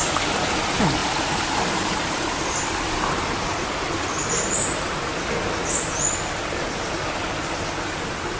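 Small stream running over rocks: a steady rushing that slowly fades. Short high bird chirps, several in quick pairs, break in about five times, the loudest around the middle.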